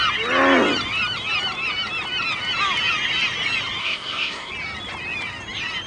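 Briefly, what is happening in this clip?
A chorus of many overlapping animal calls: short chirps and squeals.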